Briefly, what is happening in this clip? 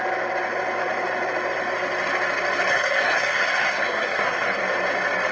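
Simulated diesel prime-mover sound from the LokSound 5 sound decoder in a Rapido E8A model locomotive, played through its Tang Band W1-2361S speaker: a steady running engine with a low pulse and rattle.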